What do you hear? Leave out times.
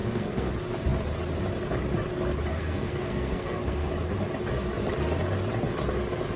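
Turkey chili being ladled from a pot into a ceramic bowl, soft and wet, over a steady low hum.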